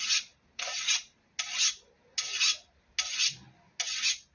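Hand file drawn along the steel blade edge of an old billhook, six even rasping strokes a little less than a second apart.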